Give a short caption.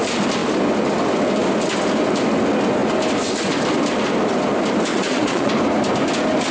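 Atlas RM 1050 mini concrete batching plant running: a loud, steady machine noise with irregular rattling ticks throughout.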